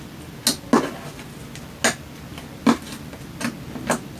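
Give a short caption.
Pink glue-and-detergent slime being squeezed out of a plastic bottle's nozzle, giving about ten irregular sharp pops and squelches as it comes out.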